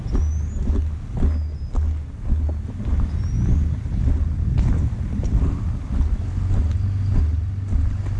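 Wind buffeting a body-worn camera's microphone, a low uneven rumble that pulses and gusts, with scattered light crunches and clicks from movement on the leaf-littered ground.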